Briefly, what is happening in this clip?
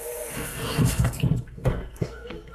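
Kitchen tap running water into a sink over tofu and vegetables in a colander.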